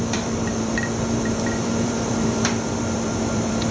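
Steady hum and hiss of a running Oxford Plasmalab 800 Plus PECVD system, its vacuum pumps and chiller, with one constant low tone, while the plasma process runs. Two faint clicks, one shortly after the start and one near three seconds in.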